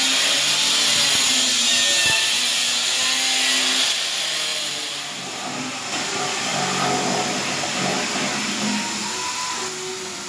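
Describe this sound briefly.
Electric angle grinder with a cutting disc cutting into a marble slab: a loud grinding hiss over a motor whine whose pitch wavers up and down as the disc bites into the stone.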